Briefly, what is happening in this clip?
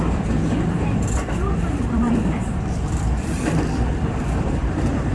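JR West 221 series electric train running at speed, heard from inside the front car: a steady low rumble of wheels on rail and traction motors.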